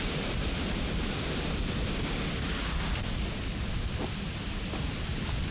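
Steady outdoor forest background noise with faint rustling, a few faint high chirps near the start and a single sharp click a little past halfway.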